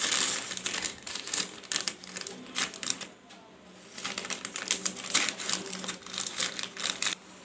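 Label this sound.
plastic packaging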